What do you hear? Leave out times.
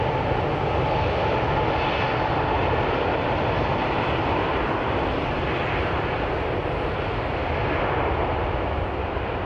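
Jet airliner engines: a steady roar with a whine slowly rising in pitch.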